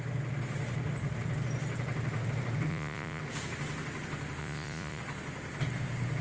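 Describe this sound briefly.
Sharp automatic top-load washing machine spinning empty on spin-dry.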